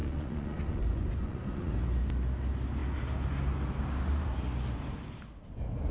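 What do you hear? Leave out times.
Steady low rumble of city street traffic.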